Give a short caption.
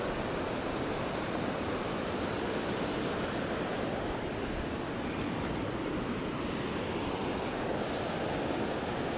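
Steady rush of river water running over rapids.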